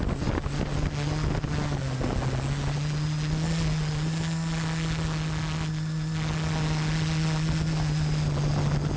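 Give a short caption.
Brushless motors and 13-inch carbon propellers of a multirotor drone, picked up by its onboard camera.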